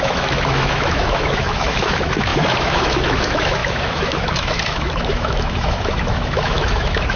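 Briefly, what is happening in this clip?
Shallow river current running steadily around wading legs, with splashing as a landed steelhead thrashes in the water at the angler's feet.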